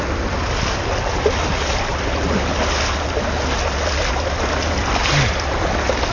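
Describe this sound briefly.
River water rushing, with splashes from legs wading through it.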